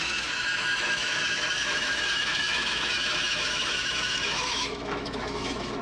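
Band saw cutting through a plate: a steady rasping noise with a high ringing tone, which stops about four and a half seconds in.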